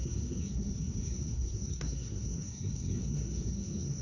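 A steady insect chorus trilling on one high note, with a faint click about two seconds in.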